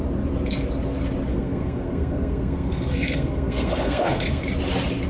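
Soft rustling of silk twilly scarves being handled, over a low steady room hum, with one brief soft bump about four seconds in.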